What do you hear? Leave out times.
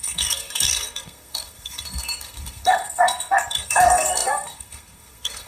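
Maltese puppies at play.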